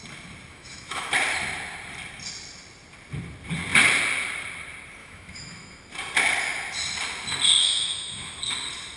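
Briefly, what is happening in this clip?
Squash rally.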